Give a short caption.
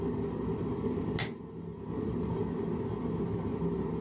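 Ball-peen hammer tapping a chisel to texture a small metal leaf on a bench vise's anvil, under a loud, steady low roar. The sound is broken by a few brief drop-outs, each starting with a sharp click.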